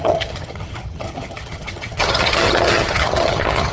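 A light click near the start, then plastic food packaging crinkling and rustling from about two seconds in.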